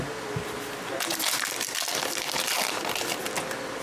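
Foil wrapper of a Topps Fire trading card pack crinkling and tearing as the pack is opened by hand, in a dense burst starting about a second in and lasting about two seconds.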